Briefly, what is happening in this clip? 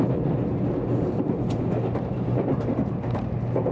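Cabin noise of a JR Kyushu 783 series limited express electric train running at speed: a steady rumble with a low hum and scattered short clicks.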